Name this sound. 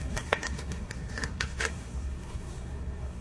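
trading cards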